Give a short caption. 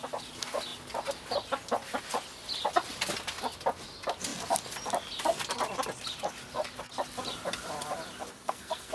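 Backyard hens clucking and giving short calls.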